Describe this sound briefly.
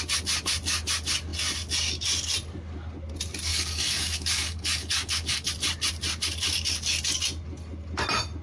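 Copper pipe ends scrubbed clean by hand with a small bristled cleaning brush, as prep before soldering.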